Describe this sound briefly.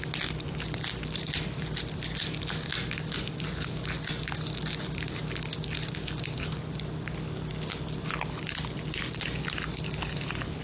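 A Pembroke Welsh Corgi chewing a dried beef pizzle (bully) stick.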